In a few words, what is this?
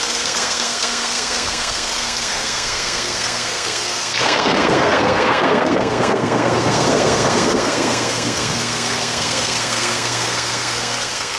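thunderstorm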